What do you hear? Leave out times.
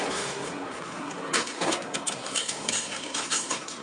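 Metal coins dropping and clinking in an arcade coin pusher machine, a steady scatter of small clicks and clatters, over the machine's steady background tones.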